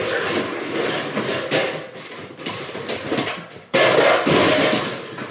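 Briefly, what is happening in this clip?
Rustling.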